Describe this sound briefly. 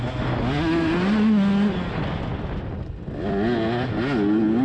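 Dirt bike engine revving hard under load, its pitch climbing and dropping back again and again as the rider works the throttle and shifts gears, with a few short lulls where the throttle is let off.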